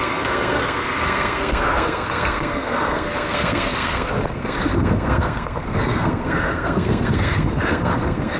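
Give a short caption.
Off-road motorcycle running on a rough forest trail, heard through a helmet-camera microphone that is full of wind and rubbing noise.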